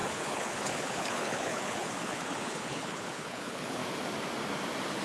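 Steady rushing of a partly frozen waterfall, the water pouring through the ice. A couple of faint ticks about half a second in.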